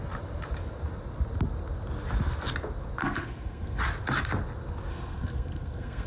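Hands picking at the cellophane shrink-wrap on a sealed vinyl record over a cardboard mailer: faint rustling with a few sharp clicks and crinkles, the loudest about three seconds in and a short cluster around four seconds in.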